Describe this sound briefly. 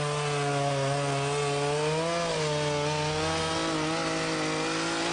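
Two-stroke chainsaw running at full throttle while cutting into a tree trunk.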